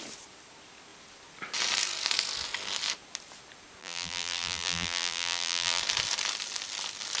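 High-voltage arc from a microwave oven transformer crackling and sizzling where the probe meets the dirt. It comes in two bursts: one of about a second and a half, starting near two seconds in, then a longer one from about four seconds in.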